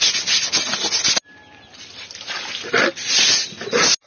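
Stiff broom scrubbing wet, algae-coated concrete in rapid back-and-forth strokes. It stops abruptly about one and a half seconds in, and a few longer swishes of the broom over the wet floor come near the end.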